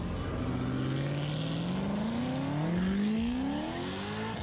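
Corvette V8 accelerating hard away from the crowd: the engine note climbs, drops at an upshift a little under three seconds in, then climbs again.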